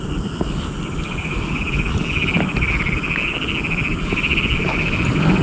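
A steady, high-pitched pulsing chorus of calling animals that swells about one and a half seconds in, over a low rumble of wind on the microphone.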